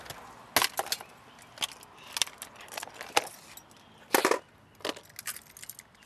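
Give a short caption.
Irregular knocks and clatter as gear is unloaded from a car's cargo area: inline skates set down on asphalt and a plastic step stool placed on the ground.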